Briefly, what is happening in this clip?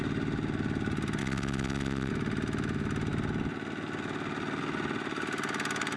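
Kubota RT120 walk-behind tractor's single-cylinder diesel engine running steadily under load, straining to drag a loaded trailer through sticky mud.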